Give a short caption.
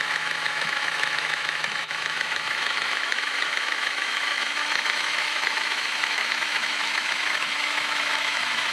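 Corded electric drill running steadily under load, spinning strands of twine to twist them into rope.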